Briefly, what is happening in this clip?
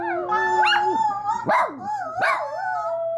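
Small dog howling: long drawn-out howls that slide slowly down in pitch.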